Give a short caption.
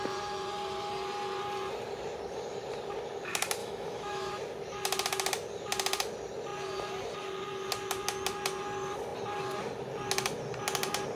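Small electric motors and gears of radio-controlled construction models whining steadily, with several short bursts of rapid clicking.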